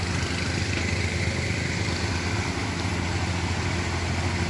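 An engine running steadily at an even speed, a low unbroken drone.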